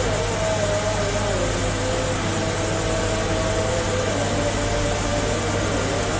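Steady rush of churned pond water over a constant low electric hum, typical of a prawn pond's paddlewheel aerator running. Faint wavering tones drift over it.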